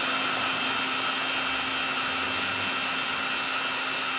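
Cordless drill-driver running at a steady speed, with a steady motor whine, turning the adjustment screw of a Blum AVENTOS HL lift mechanism.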